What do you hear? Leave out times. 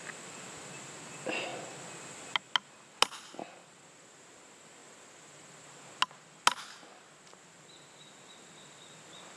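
A hammer striking a steel wad cutter (hollow punch) down through leather onto a lead plate.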